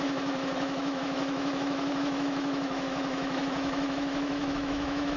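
Go-kart engine running steadily at a constant speed, with an even, rapid low chugging under a steady hum.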